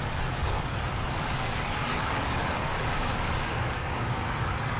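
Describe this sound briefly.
Diesel engines of a Claas tractor hauling a tipper trailer and of Claas Lexion combine harvesters running under load while harvesting barley: a steady low engine drone.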